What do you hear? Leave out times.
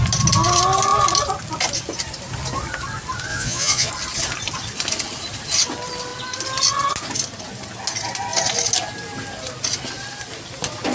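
Chickens clucking and calling in several short bouts, over scattered sharp clicks.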